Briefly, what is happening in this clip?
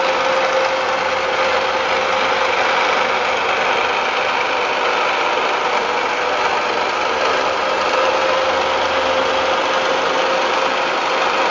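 REFORM pillar drill's motor and spindle drive running without load.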